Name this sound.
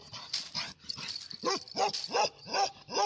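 dog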